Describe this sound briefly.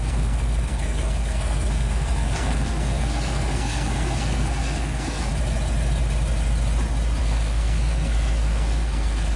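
Car engine idling steadily at an even, unchanging level.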